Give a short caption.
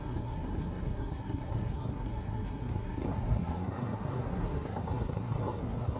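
Honda 30 hp four-stroke outboard motor running steadily at trolling speed, its tone wavering slightly, with wind and water noise.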